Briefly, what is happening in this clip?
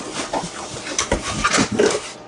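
A cardboard box being opened by hand: flaps and crumpled packing paper rustling and crinkling, with scattered clicks and knocks.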